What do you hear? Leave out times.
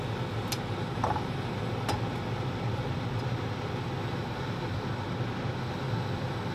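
Steady hum and hiss with a handful of sharp clicks and clinks as a small stainless pot and canister camp stove are handled on a counter.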